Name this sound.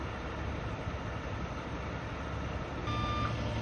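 semi truck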